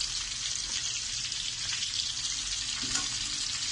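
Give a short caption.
Battered cream dory fillets deep-frying in a wok of hot oil: a steady sizzle with small pops and crackles.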